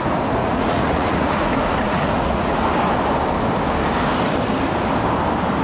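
Steady outdoor city noise, mainly the continuous roar of road traffic, with a steady high hiss above it and no separate events.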